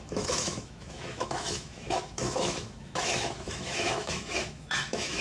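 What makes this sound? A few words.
spoon stirring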